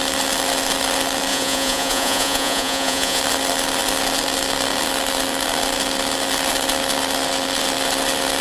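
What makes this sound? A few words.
welding arc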